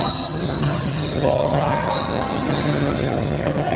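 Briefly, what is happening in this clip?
Basketball game in a large gym: a ball bouncing on a hardwood court, with players' shouted calls throughout, echoing in the hall.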